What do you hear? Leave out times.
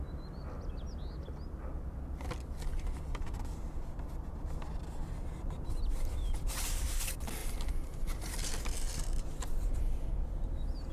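Cardboard box rustling and scraping as it is handled and turned close to the microphone, over a low wind rumble, with faint bird chirps now and then.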